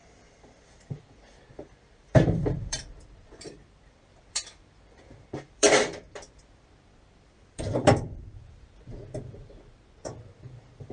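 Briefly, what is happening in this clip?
Metal pump parts and tools clinking and knocking as a bore pump's top assembly is put back together: scattered clanks.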